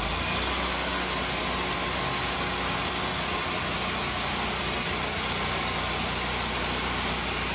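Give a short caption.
Band sawmill running with a steady mechanical drone.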